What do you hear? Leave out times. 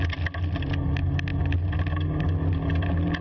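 Car engine heard from inside the cabin while driving on a rough gravel track, the revs rising and falling repeatedly with acceleration and gear changes, over a steady low drone, with frequent knocks and rattles from the rough surface.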